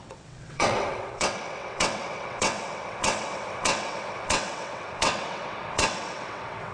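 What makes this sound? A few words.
impact wrench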